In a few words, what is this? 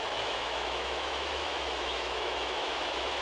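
outdoor ambience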